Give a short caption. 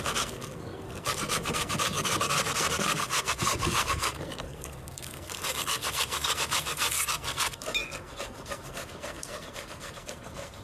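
An onion grated on a metal box grater in quick, repeated strokes.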